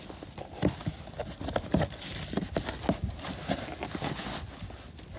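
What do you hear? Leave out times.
Scissor blade slitting packing tape along a cardboard box.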